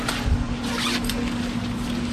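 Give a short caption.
Boat cover tie-down straps being pulled tight.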